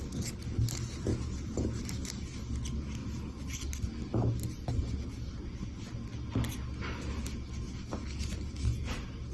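Metal knitting needles clicking and yarn rubbing softly as stitches are knit, with a few sharper needle clicks scattered through.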